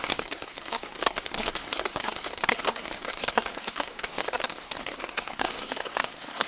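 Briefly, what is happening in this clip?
Heavy rain falling steadily, a dense, even stream of drops striking a surface.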